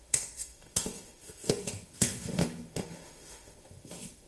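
Stainless steel bowls and plates clinking and knocking on a table as they are set down and moved, about six sharp knocks with a short metallic ring.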